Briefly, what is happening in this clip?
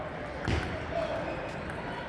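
Table tennis ball clicking off paddles and the table, over the steady hubbub of a large hall full of matches and voices.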